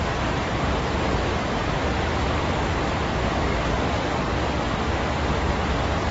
桃米溪, 桃米里 Nantou County - Weir
Weir, Flow sound
Zoom H2n MS+XY